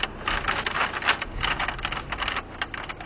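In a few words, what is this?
keys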